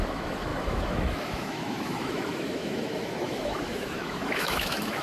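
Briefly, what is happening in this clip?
Steady rush of flowing river water.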